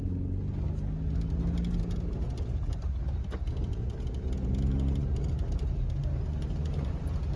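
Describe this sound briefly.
Maruti Gypsy's engine running as it drives, heard from inside the cabin.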